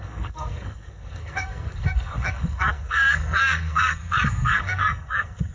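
Canada goose honking: a quick run of about a dozen short honks, starting about one and a half seconds in.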